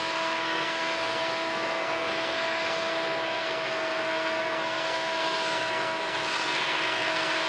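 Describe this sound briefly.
Diesel freight locomotives working hard upgrade at heavy throttle, a steady engine drone with a constant whine on top as the train comes closer.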